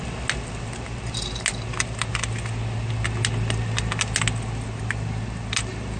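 Prairie dogs chewing dried chickpeas: quiet, irregular crunches and clicks as the beans are bitten and gnawed, a few sharper ones standing out, over a faint steady low hum.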